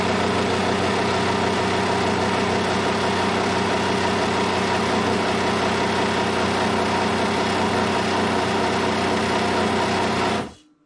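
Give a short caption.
Countertop blender running steadily, grinding cooked soybeans and water into a thick paste.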